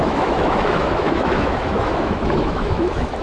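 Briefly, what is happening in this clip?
Small sea waves washing and splashing over shoreline rocks, a steady wash of water.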